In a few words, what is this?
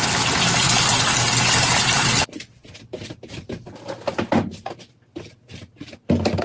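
tap water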